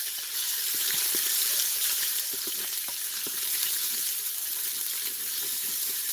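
Ginger paste and cumin sizzling in hot oil in a clay pot, stirred with a wooden spoon that gives frequent short knocks and scrapes against the pot.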